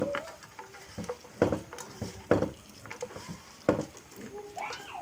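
A hand squeezes and mixes chopped shallots, green chillies and roasted seeds in a stainless-steel bowl, making faint, irregular taps and clicks of fingers and food against the steel. A short faint chirp comes near the end.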